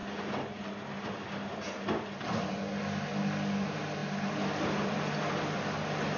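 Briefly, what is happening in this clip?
Beko WMB 51441 front-loading washing machine starting up: the drum motor begins with a steady hum and the drum tumbles wet laundry, with water sloshing and irregular soft knocks.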